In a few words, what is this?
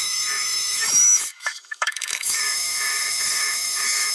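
metal lathe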